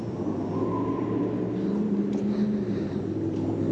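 Steady engine drone in the background, its pitch drifting slightly upward about one and a half seconds in.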